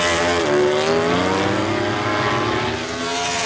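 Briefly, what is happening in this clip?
Aprilia RS-GP MotoGP bike's big-bang V4 engine running hard past the track edge, loud, its revs rising and falling through gear changes.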